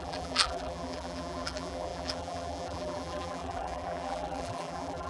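A few light metal clicks as small stainless steel bolts are handled and set into a caster's steel mounting plate, the loudest about two-thirds of half a second in, over a steady background hum.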